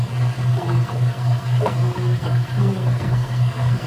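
A low mechanical hum that pulses evenly, about four beats a second.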